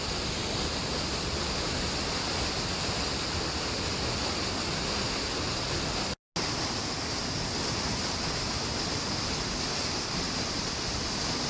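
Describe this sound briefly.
Waterfall in spate after heavy rainfall: a loud, steady rush of falling water.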